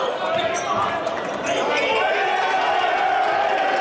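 Loud in-gym game sound during a basketball possession: a basketball bouncing on the hardwood court, with shouting voices and the crowd echoing around the hall.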